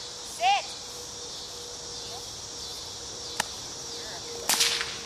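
Sharp whip cracks, the kind a protection-training helper uses to agitate the dog: one at the start and a longer crack about four and a half seconds in. About half a second in, a single short, loud dog bark.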